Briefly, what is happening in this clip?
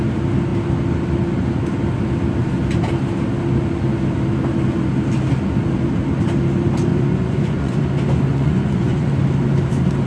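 Steady cabin hum inside a Boeing 787 Dreamliner taxiing, the engines at taxi power, with a few faint clicks.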